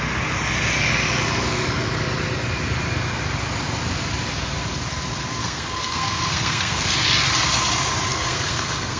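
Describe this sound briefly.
Road traffic passing.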